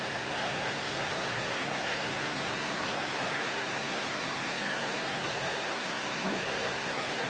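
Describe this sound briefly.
Fountain jets spraying up and falling back into a pond, a steady rush of splashing water.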